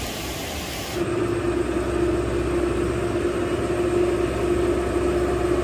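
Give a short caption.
An engine running steadily with an even hum.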